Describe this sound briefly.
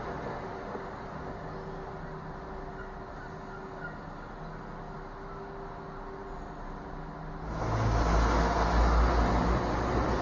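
Diesel multiple-unit trains running through a station at close range, with a steady engine hum over the rumble of wheels on the track.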